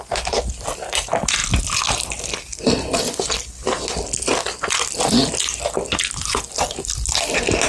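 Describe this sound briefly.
A person biting and chewing bone-in fried chicken in a spicy sauce: crunches of the fried coating and chewing, many bites in quick, irregular succession.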